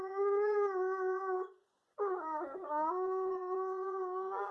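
Weimaraner–German pointer cross dog 'talking' in two long howling moans, each held at a fairly steady pitch, with a short break a little over one and a half seconds in; the second wavers at its start before settling.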